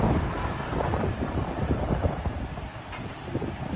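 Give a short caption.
Street ambience.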